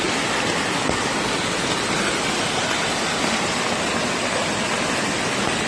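Steady, even rush of a waterfall pouring down a rock face into a pool, with one short sharp click about a second in.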